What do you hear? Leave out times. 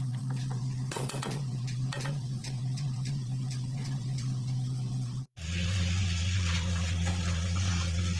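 Chopped garlic, onion and tomato sizzling in oil in a wok while a wooden spatula stirs and scrapes them, over a steady low hum.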